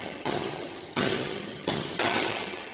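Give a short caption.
Boxing gloves striking focus mitts in a pad drill: sharp smacks, often two to four in quick succession.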